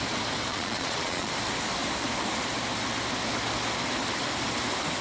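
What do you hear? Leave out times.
Shallow stream rushing and splashing over a rocky bed in a steady, even rush.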